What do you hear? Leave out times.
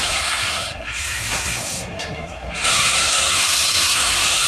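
Electric motors and gearboxes of a Huina remote-control toy excavator whirring as its arm works, stopping and starting several times with the pitch rising and falling.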